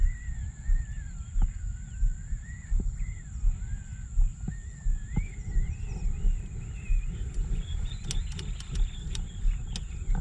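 Wind buffeting the camera microphone in gusts, a low rumble that rises and falls. Under it runs a faint, wavering high whine, and a few sharp clicks come about eight to ten seconds in.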